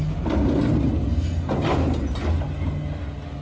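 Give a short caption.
Autocar WX front-loader garbage truck dumping a steel dumpster of bulky waste over its hopper.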